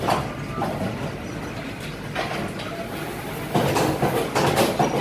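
Fully automatic fly ash brick and block making machine running with a steady mechanical hum, broken by irregular clanks that come closer together near the end.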